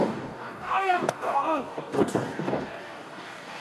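Sharp smacks of strikes in a wrestling ring: a loud one at the start and lighter ones about a second and two seconds in, with shouting voices in between.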